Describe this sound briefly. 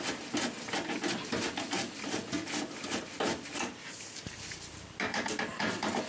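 Phillips screwdriver backing the motherboard screws out of a steel PC case, heard as several bunches of small metallic clicks and clinks with quieter handling between them.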